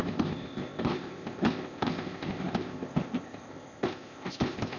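Aerial fireworks shells bursting in quick, irregular succession: a steady run of bangs and crackles, with the heaviest booms about one, two and four seconds in.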